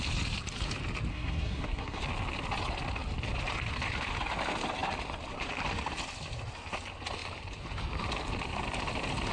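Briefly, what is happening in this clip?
Mountain bike riding fast down a rough gravel and dirt trail: tyres crunching over loose stones, with a constant rattle and clatter from the bike over the bumps.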